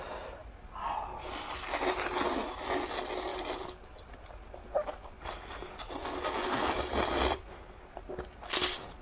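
A person slurping spicy Chongqing noodles from a cup: two long, wet slurps and a shorter one near the end.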